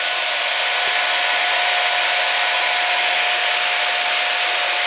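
3D printer running mid-print: a steady whir of its cooling fans, with a constant faint tone.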